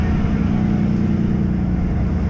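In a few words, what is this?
tow truck engine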